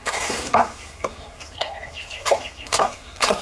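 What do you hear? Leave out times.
Chef's knife chopping an onion on a wooden cutting board: a few separate knocks.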